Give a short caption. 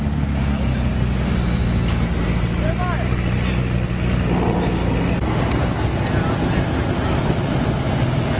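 Supercars pulling slowly out of a car meet with people talking around them.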